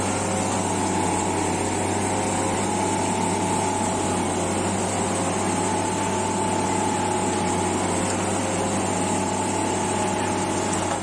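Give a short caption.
Railway track tamping machine running steadily, its engine and hydraulics giving a loud, even drone with a low hum and a steady whine.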